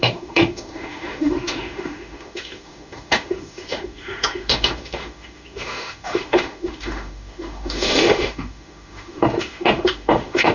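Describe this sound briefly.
Spoons and chopsticks clicking and scraping against ceramic bowls while eating, with several loud slurps of glass noodles and hot pot broth.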